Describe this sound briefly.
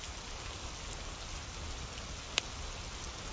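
Steady rain ambience.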